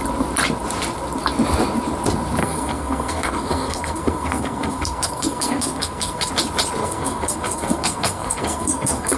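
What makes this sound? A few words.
food handling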